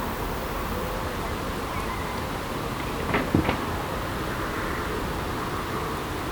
Riverside meditation on the banks of the Thames at South Stoke on a sunny Tuesday afternoon. The wind rustling the bushes overhanging the river is layered with the sounds of pleasure boats and trains passing by, aircraft from nearby RAF Benson and Chiltern Aerodrome, and people relaxing in the gardens of the properties on the opposite side of the river. Recorded on a Tascam DR-40 using the on-board microphones (coincident pair) and windshield.
United Kingdom, 15 August 2017, ~16:00